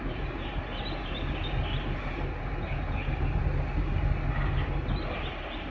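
Large container ship under way, its engine giving a steady low rumble over an even haze of wind and water noise.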